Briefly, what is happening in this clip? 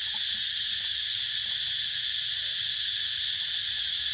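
Dense, steady, high-pitched chorus of forest insects, unbroken and even in level.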